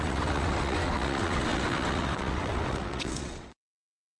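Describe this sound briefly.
Green Milan ATM Sirio tram (7000 series) running along the rails past a platform, with a steady low rumble. Its wheels squeal in short high-pitched tones on and off throughout.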